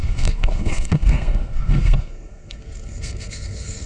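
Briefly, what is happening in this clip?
Rubbing and scraping handling noise with several knocks, from hands working a fishing rod and line close to the microphone.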